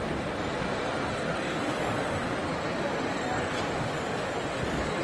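Radio-controlled model tipper truck driving, its running sound mixed into a steady background din with murmuring voices.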